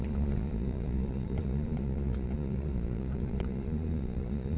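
Jet airliner's turbofan engines running while the plane taxis, heard inside the cabin: a steady low rumble with a faint hum, and a few light clicks.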